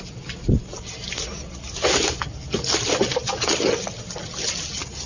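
Leaves and branches rustling and crackling as people push through dense undergrowth on foot, with a single dull thump about three-quarters of a second in.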